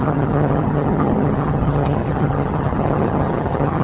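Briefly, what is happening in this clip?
Steady low rumble of outdoor city background noise, even throughout, with no distinct events.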